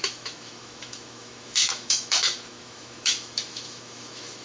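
Flush cutters snipping component leads on the solder side of a circuit board: a series of sharp clicks, loudest in a cluster about two seconds in and once more about a second later.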